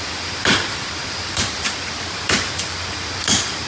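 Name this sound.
wood chopping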